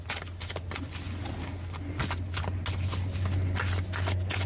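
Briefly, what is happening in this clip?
A deck of tarot cards being shuffled by hand: an irregular run of quick soft card flicks and slaps, over a low steady hum.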